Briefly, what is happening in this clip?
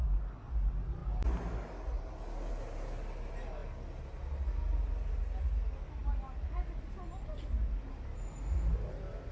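Busy city street ambience: passersby talking and road traffic running under a steady low rumble.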